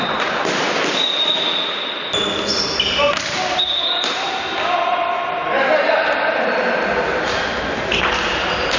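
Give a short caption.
Indoor hockey play in a sports hall: sharp knocks of sticks and ball on the wooden floor, many of them scattered through, with short high squeaks, amid players' shouts and spectators' voices, all echoing in the hall.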